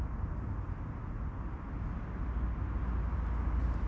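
Steady low background rumble with a faint hiss, with no knocks, bangs or voices.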